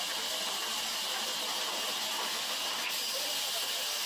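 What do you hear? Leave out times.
Large band sawmill running, its blade cutting timber lengthwise into planks: a steady hiss with no pauses.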